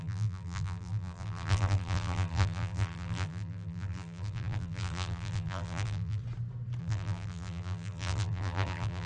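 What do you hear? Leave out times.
Plastic vacuum-seal bag crinkling and rustling as it is handled, over a steady low hum.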